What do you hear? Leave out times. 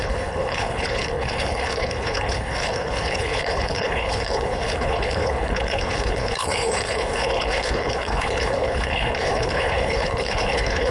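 Fixed-gear bicycle rolling along a paved city street: steady tyre and drivetrain noise mixed with wind on the microphone.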